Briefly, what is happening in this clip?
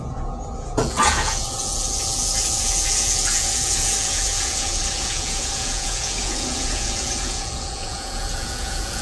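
Stainless-steel toilet in a Metro-North M3 railcar restroom flushing blue flush fluid.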